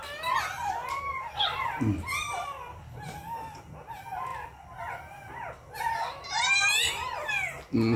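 A puppy about two weeks old crying in a run of wavering, high-pitched whines and squeals, loudest about six to seven seconds in. Two dull thumps come in, one about two seconds in and one near the end.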